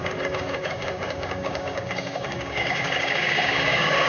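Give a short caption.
Small thermal lag engine (a glass-cylinder hot-air engine) running fast at about 2900 rpm, with a rapid, even clatter from its piston and flywheel.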